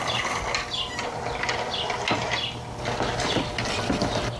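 Metal clinks and knocks as a pry bar levers a replacement alternator up into its mounting bracket, with one sharp clack a little over two seconds in and a run of lighter clicks after it.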